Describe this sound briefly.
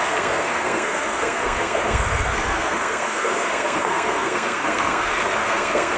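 Stream water running steadily over rocks, a constant rushing murmur.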